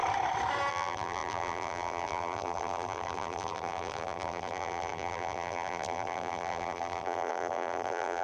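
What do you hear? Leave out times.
Bachmann Class 37 model locomotive's Loksound Select sound decoder playing a Class 37 diesel engine sound through an upgraded megabass speaker under the roof fan.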